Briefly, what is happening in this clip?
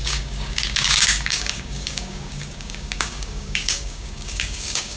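Plastic wrapper of an instant coffee-mix stick crackling as it is handled and torn open.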